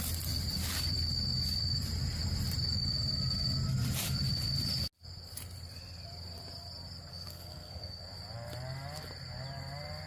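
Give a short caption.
Insects chirping outdoors in a steady, high-pitched trill that breaks now and then into short pulsed bursts, over a low rumble, with occasional sharp clicks.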